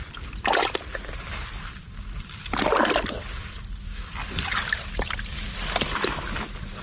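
Muddy water splashing and sloshing in several separate bursts a second or two apart, as a mud crab burrow is probed and dug out by hand or with a hooked crab rod.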